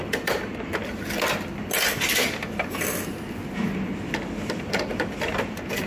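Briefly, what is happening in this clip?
Irregular plastic clicks and taps from the carriage and print head of an Epson L210 ink-tank printer being handled during disassembly.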